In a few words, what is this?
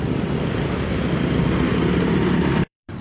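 background noise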